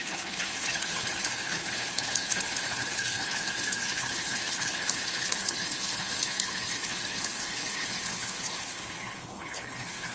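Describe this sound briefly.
Model freight train running along the layout track.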